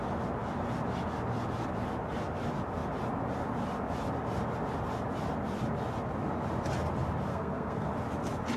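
Rubber-gloved hands rubbing and smoothing carpet to stretch it flat over a truck cab floor: a steady brushing rub with a few faint clicks.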